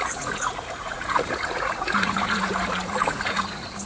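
Water being stirred by hand in a plastic tub, with small splashes and trickles as nutrient solution is mixed in. A low steady hum comes in about halfway through.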